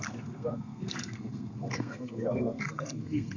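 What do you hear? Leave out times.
Irregular crunching and clicking footsteps on wet, gritty ground strewn with debris, over a low murmur of voices in the background.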